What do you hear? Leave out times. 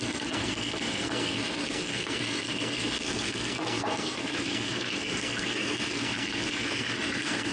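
Battered chicken strips deep-frying in hot oil in a stainless steel wok, a steady crackling sizzle.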